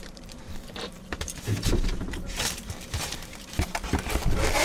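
Scattered rustling, crinkling and light taps as a foam takeout container and its paper wrapping are handled.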